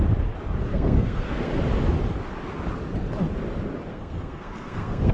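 Sea waves washing onto the beach, with wind buffeting the microphone.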